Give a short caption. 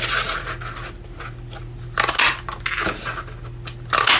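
Hand-held craft punch (Stampin' Up! Sprig Punch) punching sprig shapes out of card stock.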